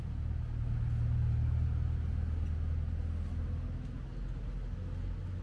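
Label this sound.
engine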